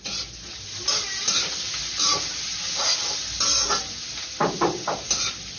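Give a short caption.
Food frying in a metal wok on a gas burner, sizzling steadily while a metal spatula stirs it, scraping and knocking against the pan again and again.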